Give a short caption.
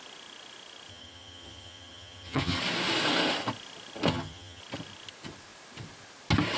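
Snow brush sweeping snow off a car windshield, heard from inside the car: bouts of gritty brushing and scraping on the glass, with occasional knocks and quiet pauses between strokes.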